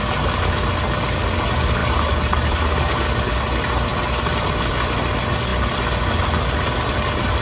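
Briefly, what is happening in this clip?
Koi pond's pump and water flow: a steady mechanical hum under running, churning water.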